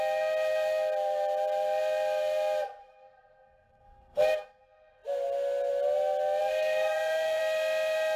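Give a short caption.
The J&L 58 steam locomotive's whistle blown on 100 pounds of steam pressure from its rebuilt boiler.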